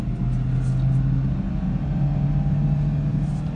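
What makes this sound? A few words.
truck engine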